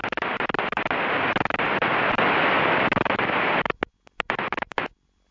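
Aircraft radio hiss and crackle on the headset audio, lasting about four seconds, then it cuts off and goes near quiet with a few scattered clicks.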